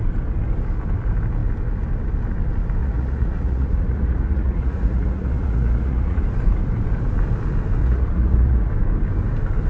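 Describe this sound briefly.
Steady low rumble of a car's engine and tyres on tarmac, heard from inside the cabin while driving along an open road.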